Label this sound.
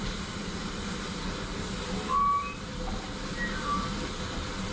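steam locomotive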